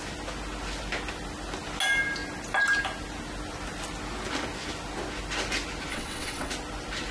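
Two sharp ringing clinks, about one and a half and two and a half seconds in, as a paintbrush is knocked against a hard paint container, followed by faint swishing strokes of a wide flat brush on watercolor paper.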